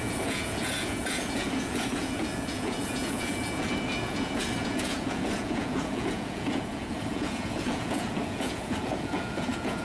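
Narrow-gauge railroad cars rolling past, their steel wheels clicking over the rail joints with a steady rumble.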